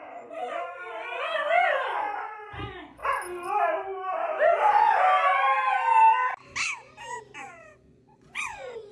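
Two huskies howling and yowling back and forth in long, wavering, talking-like calls. These cut off abruptly about two-thirds of the way in. Two short, high squeals falling in pitch follow, one a couple of seconds after the other.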